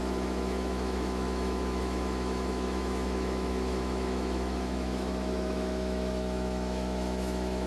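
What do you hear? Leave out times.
Homemade cotton candy machine running, its motor spinning the brass-and-Teflon heating head with a steady hum.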